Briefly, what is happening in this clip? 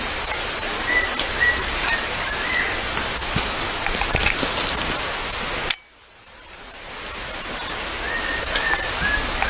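A steady high-pitched insect trill with short chirps repeating in little runs.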